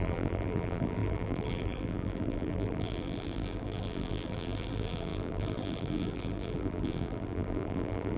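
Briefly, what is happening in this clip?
Inside a carriage of an MTR Island Line M-Train underground, the train runs at speed with a loud, steady rumble of wheels on rail and a low hum.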